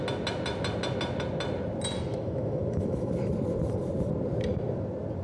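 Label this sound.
arc welder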